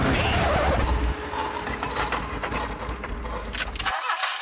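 A car driving past, loud for the first second and then fading away.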